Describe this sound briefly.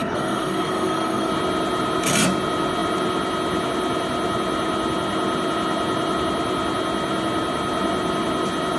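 PATHFAST immunoassay analyzer running: a steady mechanical hum with several whining tones from its drive.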